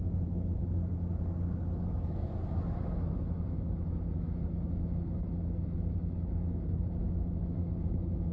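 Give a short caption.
Steady engine and tyre noise heard from inside a vehicle's cabin at motorway speed, with a constant low drone.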